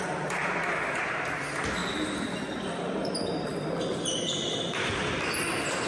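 Scattered clicks of table tennis balls bouncing on tables and bats from several matches across a large hall, with background voices.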